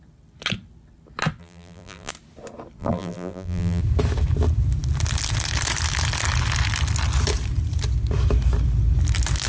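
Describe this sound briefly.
Thick slime in a glass jar being stirred and pressed with a wooden stick, giving about fifteen sharp pops at irregular gaps. Later this gives way to a dense, steady crackling crunch as fingers squeeze floam, slime packed with foam beads.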